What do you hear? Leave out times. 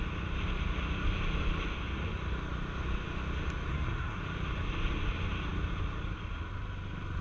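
KTM Duke 390's single-cylinder engine running steadily as the bike is ridden over a rough dirt track, with no marked revving.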